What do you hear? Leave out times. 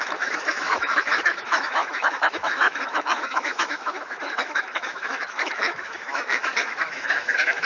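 A flock of ducks quacking continuously, many calls overlapping into a steady chatter.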